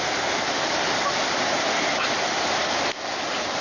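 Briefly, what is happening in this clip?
Steady rush of running water, like a waterfall or inflow spilling into a pool.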